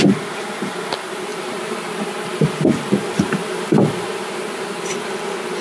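Honeybees buzzing steadily around a hive, with a few short louder sounds close to the microphone, the loudest about two and a half seconds in.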